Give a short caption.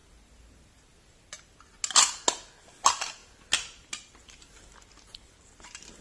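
Metal lid fitted onto a small round tin of glass marbles.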